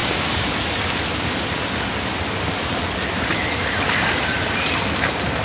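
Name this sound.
water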